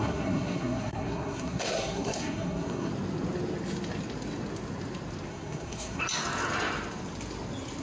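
Buffet restaurant ambience: a steady background din, with two sharp clinks of tableware, a loud one about two seconds in and another about six seconds in.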